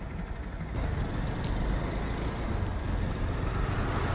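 Steady wind and road noise of a two-wheeler being ridden at speed, with a vehicle hum underneath. It gets louder about a second in.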